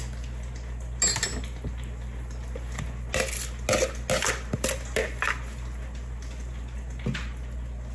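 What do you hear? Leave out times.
A utensil tapping and scraping against a glass jar and a mixing bowl as salted shredded cabbage is scooped in and packed down for fermenting: scattered sharp clicks and knocks, some in quick clusters, over a steady low hum.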